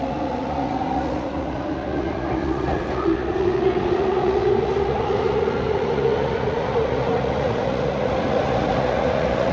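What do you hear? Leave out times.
Tobu 9050 series train accelerating away from a station.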